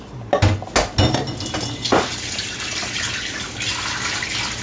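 A few sharp knocks, then a kitchen tap running steadily from about a second in.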